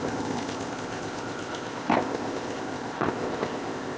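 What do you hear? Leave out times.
Distant fireworks shells bursting.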